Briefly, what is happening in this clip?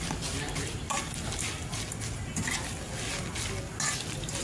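A metal ladle stirs a minced pork mixture in a metal bowl, with several sharp clinks of the ladle against the bowl at irregular intervals.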